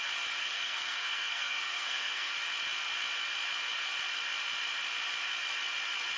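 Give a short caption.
Milling machine spindle running a 3/8 inch four-flute carbide end mill through a brass cannon barrel, a steady whine with a few even tones.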